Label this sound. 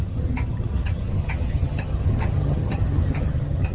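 ticking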